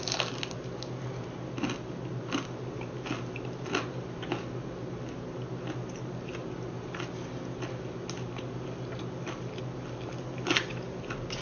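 A person biting into a crisp fried pastelillo (Puerto Rican turnover) and chewing it, with short crackly crunches scattered through and a louder crunch near the end.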